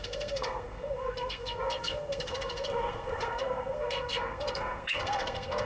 Επαρ.Οδ. Φιλώτας - Άρνισσα, Αντίγονος 530 70, Ελλάδα - Birds
Record by: Alexandros Hadjitimotheou